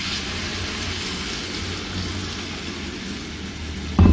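Blended tomato sauce poured into a hot frying pan of browned pork and onions, sizzling steadily as it deglazes the browned bits on the pan. A brief loud knock about four seconds in.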